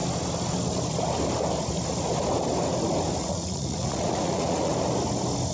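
A steady low engine hum under fluctuating outdoor noise from wind and small waves washing on the rocky lakeshore.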